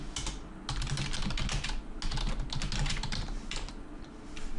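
Typing on a computer keyboard: a quick, irregular run of key clicks as a line of code is entered.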